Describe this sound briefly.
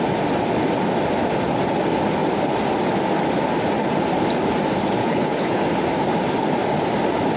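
River water flowing over its bed: a steady, even rush of water that does not change.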